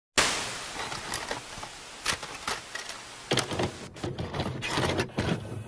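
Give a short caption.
VCR taking in a videocassette and threading the tape: a run of mechanical clicks and clunks over motor whirring and hiss.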